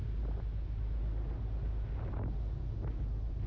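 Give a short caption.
Wind buffeting the microphone, a loud, steady low rumble with faint voices underneath.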